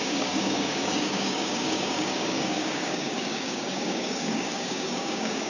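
Bottle gourd garelu deep-frying in hot oil: a steady sizzle.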